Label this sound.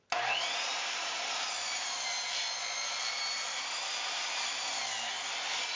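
miter saw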